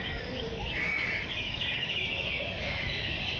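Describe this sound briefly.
Many birds chirping and calling, overlapping short chirps over steady background noise.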